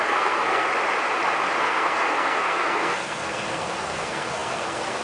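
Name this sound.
river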